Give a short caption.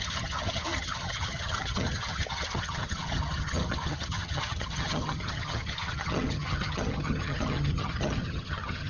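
Livestock bleating over outdoor noise.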